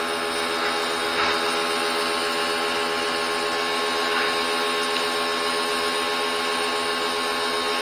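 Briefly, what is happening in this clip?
Compact electric pressure washer running steadily: the pump motor's hum with the high-pressure water jet hissing against concrete paving blocks.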